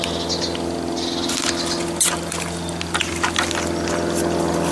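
Light crinkles and small clicks of a plastic food bag of airgun pellets being handled, a few times, over a steady low hum.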